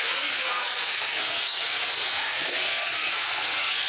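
Radio-controlled cars racing on a dirt track: a steady high hiss of motors and tyres on the dirt, with faint brief whines rising and falling as the cars accelerate.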